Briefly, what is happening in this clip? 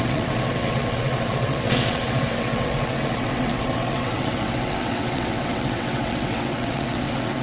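CSX freight train's diesel locomotives working hard up a grade, a steady low engine drone.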